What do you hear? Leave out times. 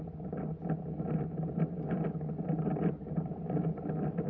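A motor running steadily with a deep, even hum.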